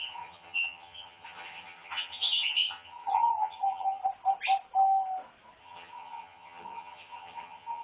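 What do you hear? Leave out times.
A pair of lovebirds mating: two runs of rapid, short notes, each stepping down in pitch, with higher chirps and wing flapping in between.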